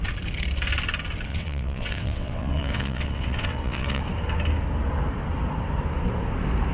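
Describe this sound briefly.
A bicycle rattling and clattering as it is ridden over a bumpy surface: a rapid, irregular patter of small metallic clicks over a low rumble of the ride.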